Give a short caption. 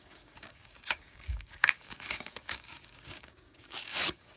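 Cardboard packaging being torn open by hand: a long run of irregular ripping sounds of tearing card, some short and sharp, others drawn out.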